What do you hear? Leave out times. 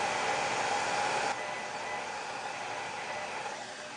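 Revlon Salon 360 Surround Styler hair dryer blowing steadily, with a faint whine in its rushing air.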